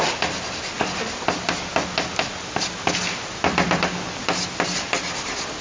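Chalk on a blackboard: an irregular run of quick taps and short scratching strokes as lines and curves are drawn.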